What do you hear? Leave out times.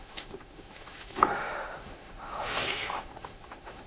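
Close-miked eating of spicy pork belly and rice by hand: biting, crunching and wet chewing with many short smacks and clicks, and a few short hisses.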